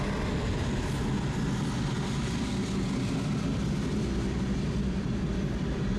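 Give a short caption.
Freight train rolling steadily through a grade crossing, a continuous rumble of freight cars passing close by.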